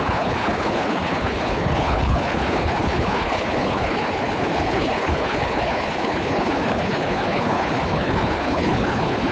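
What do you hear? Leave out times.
Shallow river rapids rushing over a rocky bed, a steady, even rush of water.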